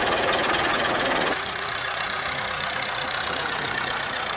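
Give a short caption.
Massey Ferguson 30 Industrial tractor's diesel engine running steadily.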